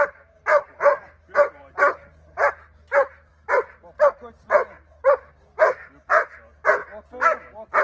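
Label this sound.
dog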